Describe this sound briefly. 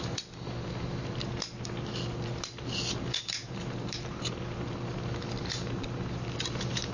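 Hand PVC pipe cutter snipping through the rubber of a halved tennis ball: a series of sharp, irregularly spaced clicks and snaps from the cutter's jaws and ratchet. A steady low hum runs underneath.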